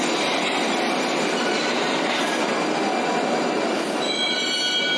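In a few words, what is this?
metro train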